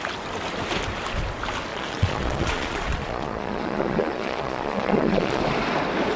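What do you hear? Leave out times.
Fast river current rushing and splashing around a Dagger Mamba whitewater kayak's bow as it is paddled downstream, with repeated splashes of paddle blades dipping into the water. Wind buffets the microphone.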